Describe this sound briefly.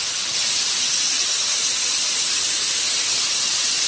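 Cicada chorus.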